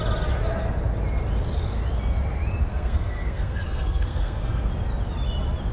the sound of freight trains is audible day and night. in spring and summer time, people hang out here for fun and recreation.
(SD702, Audio Technica BP4025)